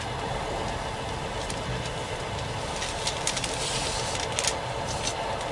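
Passenger railway carriage running along the line, heard from inside: a steady rumble of wheels on rails with a faint steady whine, and a cluster of sharp clicks and rattles about three to five seconds in.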